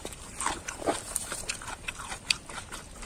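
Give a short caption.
Fingers kneading rice and curry by hand on a dry leaf-sheath plate: many small clicks and crackles.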